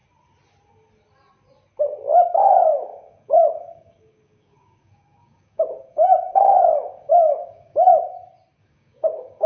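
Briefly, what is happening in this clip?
Spotted dove cooing.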